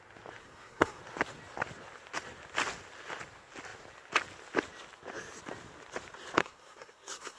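Brisk footsteps of the person carrying the camera, about two steps a second and uneven in loudness.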